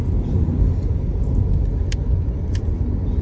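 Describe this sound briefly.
Steady low rumble of a car's tyres and engine heard from inside the cabin while driving.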